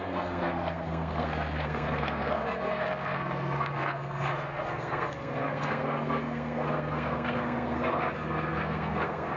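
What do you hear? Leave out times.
Propeller aircraft flying a display pass, its piston engine note sliding up and down in pitch as it comes and goes.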